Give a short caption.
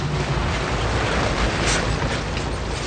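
Heavy rain pouring onto pavement as a steady hiss.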